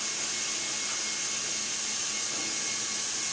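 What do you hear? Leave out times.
KitchenAid Commercial stand mixer running steadily, whipping egg whites for meringue.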